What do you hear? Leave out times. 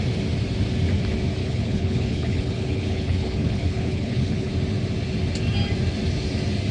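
Combine harvester running steadily while its unloading auger pours shelled corn into a grain cart: a constant heavy rumble with a steady hum over it.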